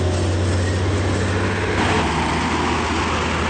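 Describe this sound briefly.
Heavy diesel trucks passing by on the highway.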